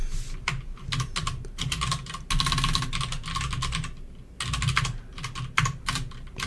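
Typing on a computer keyboard: clusters of quick keystrokes with short pauses between them as a command is typed.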